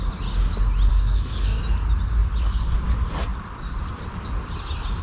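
Songbirds chirping and singing in repeated short high notes, over a low steady rumble. A single click sounds about three and a half seconds in.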